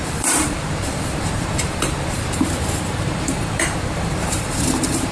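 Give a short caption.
Handling noises from a stainless steel electric kettle being turned over in the hands.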